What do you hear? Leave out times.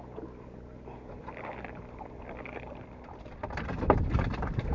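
Sounds aboard a small fishing boat at sea: a faint steady low hum with a few light knocks.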